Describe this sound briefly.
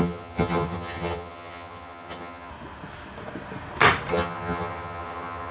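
K'nex plastic rods and connectors clicking and clattering as they are handled and snapped together on a wooden tabletop: irregular small clicks.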